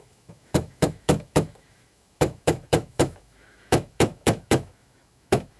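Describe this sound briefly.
Rubber mallet tapping a new plastic window sweep (outer belt weatherstrip) down onto a GM Suburban's rear door, seating it on the door's edge.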